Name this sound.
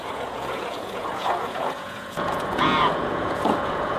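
garden hose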